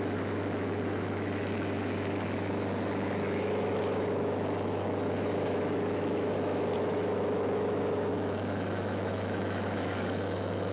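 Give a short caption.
Stump grinder running steadily at working speed, its engine hum under a dense grinding noise as the cutter wheel chews through the roots holding a rootball.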